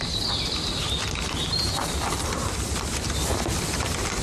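Siberian chipmunk gnawing at a Siberian pine cone to get at the pine nuts: scattered small clicks and crackles.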